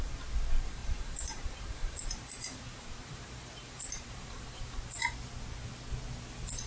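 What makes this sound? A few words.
computer mouse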